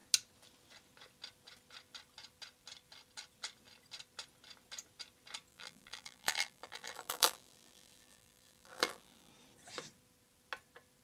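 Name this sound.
screwdriver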